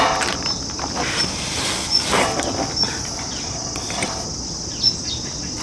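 Metal spoon scraping and clinking against a stainless steel cup as firm butter is mashed into sugar, with a few sharp scrapes near the start and again around two and a half seconds in. A steady high insect trill runs underneath.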